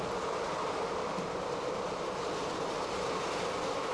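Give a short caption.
Interior of a moving electric tram: steady rumble of wheels rolling on rail, with a mid-pitched hum that slowly wavers in pitch as the speed changes.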